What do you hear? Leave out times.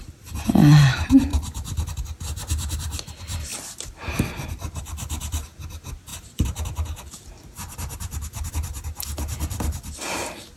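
Coloured pencil shading on paper: a soft, continuous scratching of quick back-and-forth strokes.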